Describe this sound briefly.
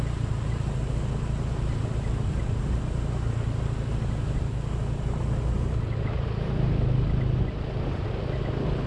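Motorcycle riding along a rough dirt track: a steady low engine drone with wind buffeting the microphone.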